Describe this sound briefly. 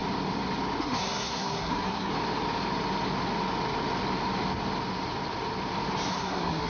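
A 1998 NovaBus RTS city bus with a Detroit Diesel Series 50 engine pulls in and idles at the curb with a steady diesel hum and whine.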